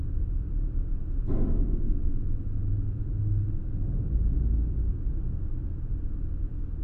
SBG, Puigneró, antigua fábrica - Sótano, depósitos
Ambiente en el sótano de la fábrica, en una zona ahora desocupada, donde aún se encuentran los depósitos de combustible y productos químicos utilizados por la antigua fábrica Puigneró.